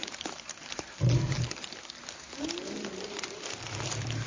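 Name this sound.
rustling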